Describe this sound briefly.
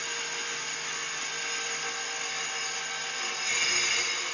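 Milwaukee M18 FUEL 2782-20 cordless metal-cutting circular saw running under load as its blade cuts through 3/8-inch steel flat bar in one long continuous cut, a steady whine over harsh cutting noise.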